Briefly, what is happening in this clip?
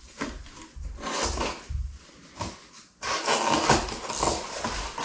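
A cardboard box being opened by hand: scattered scrapes and clicks of tape and cardboard being worked.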